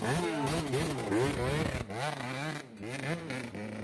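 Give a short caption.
Suzuki RM125 two-stroke dirt bike engine revving as the bike rides off, its pitch rising and falling again and again.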